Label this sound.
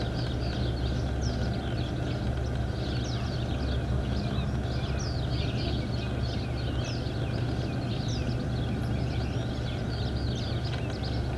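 animal calls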